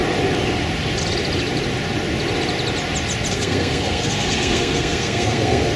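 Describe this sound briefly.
Outdoor ambience: a steady background hiss and hum, with runs of quick, high-pitched chirps throughout.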